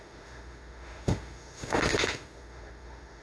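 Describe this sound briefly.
American Bully dogs moving about at close range.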